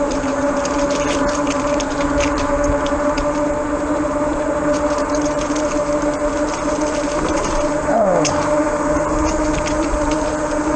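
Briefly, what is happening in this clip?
RadRover fat-tire e-bike riding along a paved trail: a steady whine from its drive and tyres that rises slowly in pitch, over a low rumble.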